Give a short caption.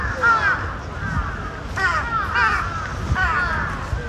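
Birds calling over and over, many short rising-and-falling calls overlapping one another, above a low rumble.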